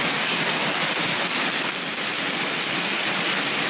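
Hail falling hard on the lawn and pavement: a steady, dense hiss of hailstones striking the ground, easing slightly about two seconds in.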